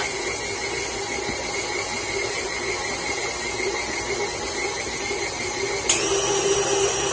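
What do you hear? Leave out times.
KitchenAid Artisan stand mixer running, its flat beater turning through cake batter with a steady motor whine.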